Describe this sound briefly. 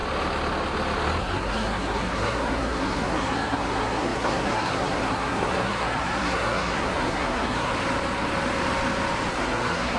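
A Cheetah rice combine harvester running steadily.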